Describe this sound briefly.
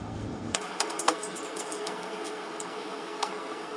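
Light metallic clicks and clinks of sheet-steel stove parts and a small chain being handled on a steel workbench, over a faint steady hum.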